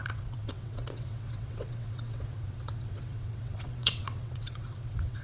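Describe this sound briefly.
Close-up chewing and crunching of candy cigarettes, chalky hard sugar sticks, with irregular sharp crunches as pieces are bitten off. A faint steady low hum runs underneath.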